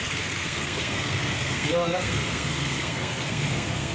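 A vehicle engine idling steadily with a constant low hum and hiss, and a short spoken phrase about two seconds in.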